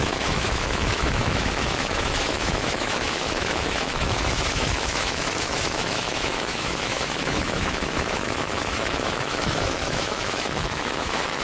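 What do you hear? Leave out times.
Torrential monsoon rain pouring steadily onto a wet road and the trees around it.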